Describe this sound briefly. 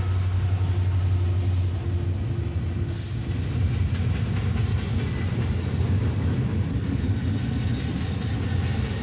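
Freight train passing: an EMD SD70ACe diesel locomotive's low engine drone is heard first.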